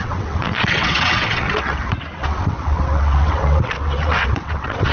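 Basketball dribbled on a hard outdoor court: a series of sharp bounces about a second apart over a steady low rumble.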